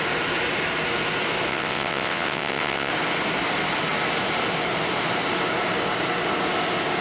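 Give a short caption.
Airbus A320-200 jet engines turning at taxi power as the airliner rolls past: a steady rush of engine noise.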